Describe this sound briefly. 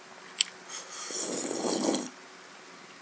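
A person eating momo.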